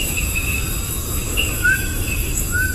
內文村, Mudan Township, Pingtung County - Night mountains
Night mountains, Traffic sound, birds sound, Insect cry, Frog croak
Mudan Township, 199縣道